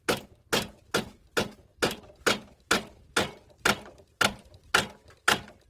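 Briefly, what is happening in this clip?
Hammer striking wood on a treehouse's plank wall.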